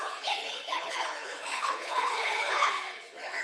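Young children chattering and calling out during play, with a sudden loud, rising high-pitched shout from a child just before the end.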